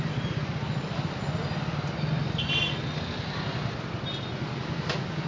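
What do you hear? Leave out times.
Motor scooter engine running at low speed in slow street traffic: a steady low hum with road and traffic noise around it.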